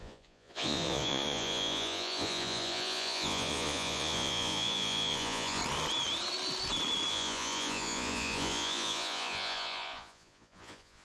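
Chainsaw running at full speed as it cuts through overgrown brush, starting about half a second in and stopping abruptly near the end. Its high whine wavers and dips several times as the chain loads up in the growth.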